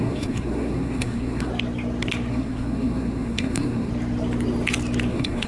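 Scattered small, sharp clicks and taps as hands handle a wristwatch and its metal bracelet clasp while it is being put back together after a battery change. A steady low hum runs underneath.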